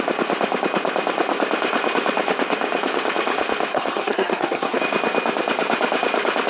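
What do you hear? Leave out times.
Kaman K-MAX helicopter's intermeshing twin rotors beating in a rapid, steady chop, with a faint high steady whine above it.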